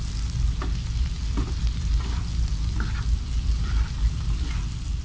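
Whole shrimp sizzling in garlic butter in a nonstick frying pan while two spatulas stir and toss them, the spatulas scraping and knocking against the pan about once a second.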